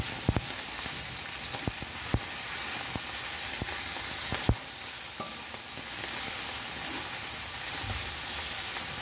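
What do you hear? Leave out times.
Ground pork frying in oil in a metal wok, a steady sizzle, while a slotted metal spatula scrapes and clicks against the pan, breaking up and stirring the meat.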